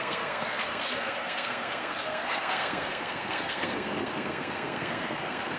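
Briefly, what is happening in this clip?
Maxxi Bimo rice combine harvester's engine running steadily close by.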